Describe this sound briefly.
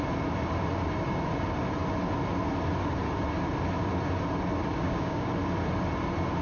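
Steady noise in an airliner's cockpit on descent toward landing: air rushing past the windscreen over the hum of the engines, with a thin high whine held throughout.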